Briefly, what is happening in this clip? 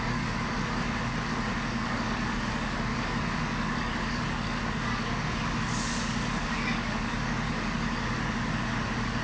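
Class 170 Turbostar diesel multiple unit standing at the platform, its underfloor diesel engines idling in a steady low hum. Two hisses of air from its brake system cut through.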